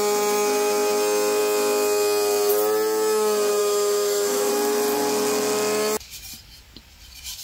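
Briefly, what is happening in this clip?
A cordless 18-volt trim router mounted under a table with a roundover bit runs at a steady high whine while it rounds over the edge of a wooden axe handle.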